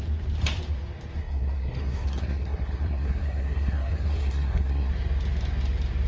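Scania N230UD double-decker bus heard from the upper deck while under way: its five-cylinder diesel engine and road rumble make a steady low drone. A sharp click comes a little under half a second in, and the drone eases briefly just after.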